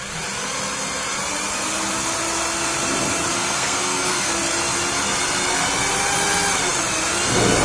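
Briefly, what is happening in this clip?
Corded electric drill driving a self-drilling screw into steel roofing sheet.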